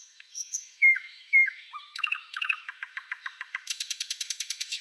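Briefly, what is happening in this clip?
Thrush nightingale singing.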